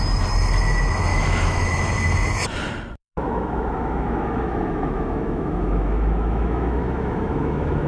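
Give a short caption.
Eerie horror-film soundtrack drone.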